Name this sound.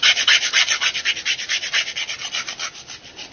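nail file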